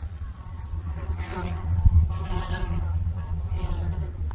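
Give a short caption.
Insects in a field: a steady high, cricket-like trill runs throughout.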